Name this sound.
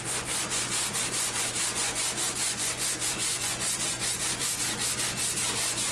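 sandpaper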